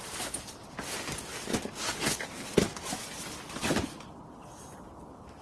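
Irregular scuffs, rustles and soft thumps from a climber on a boulder problem and spotters shifting a crash pad beneath him. The loudest knocks come about two and a half and three and a half seconds in, then it goes quieter.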